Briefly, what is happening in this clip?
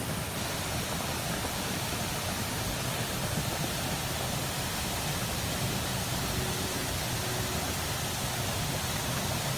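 Fountain jets spraying and splashing into a pool: a steady rushing hiss of falling water.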